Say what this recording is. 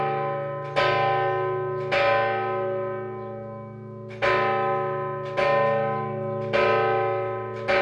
Sound effects > Other
Greek Orthodox Church bell call to 6pm vesper
Recorded 20 meters away from Our Lady Evangelistria of Tinos belfry. The hammer action can be heard before each strike. Recorded using the Zoom H2essential recorder.
exterior, Orthodox, Bells, Vesper, Greek, Ring, Cathedral, Chime, Bell, Church, Call